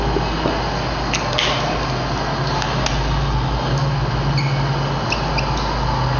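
A steady low hum runs throughout, with faint, short squeaks and taps of a marker writing on a whiteboard.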